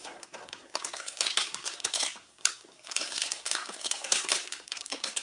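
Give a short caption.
Stiff clear plastic action-figure packaging crinkling and crackling in the hands.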